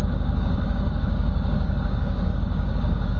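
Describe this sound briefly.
Mustang II light aircraft's piston engine and propeller running steadily in flight, heard from inside the cockpit as a loud, even drone.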